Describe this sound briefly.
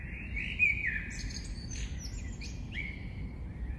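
Birdsong.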